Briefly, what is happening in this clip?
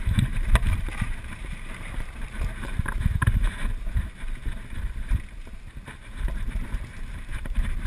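Wind buffeting the microphone of a point-of-view camera on a mountain bike riding downhill, surging and easing with speed. Under it, tyres roll over a dirt and gravel trail and the bike clatters over bumps with scattered knocks.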